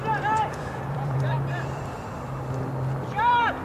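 High-pitched voices calling out at a soccer game: a short call just after the start and a louder, rising-and-falling call near the end, over a steady low hum that fades out about three seconds in.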